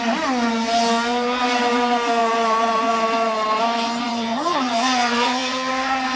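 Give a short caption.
Radio-controlled model racing boat's small engine running at high revs, held steady on the straights, its pitch dipping and climbing again many times as the throttle is eased and reopened through the turns.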